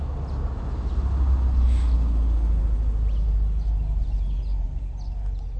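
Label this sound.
birds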